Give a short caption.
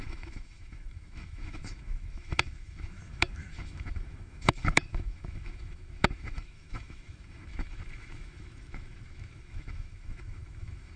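Downhill mountain bike ridden fast over a dirt trail: a steady rumble of tyres and wind.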